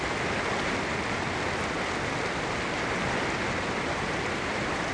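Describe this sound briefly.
Small mountain creek rushing over rocks, a steady, even water noise.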